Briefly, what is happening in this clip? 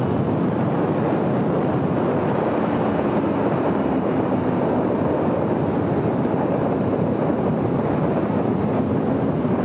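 Motorcycle engine running at road speed under a steady rush of noise.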